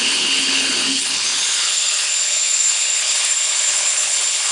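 Electric angle grinder with a 6-inch disc grinding steel, a loud steady hiss with a high whine that rises in pitch about a second in and then holds. It cuts off suddenly near the end.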